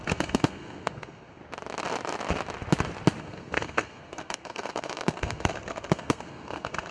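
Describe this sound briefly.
Aerial firework shells bursting in quick succession, with sharp bangs over a near-continuous crackle of many small stars.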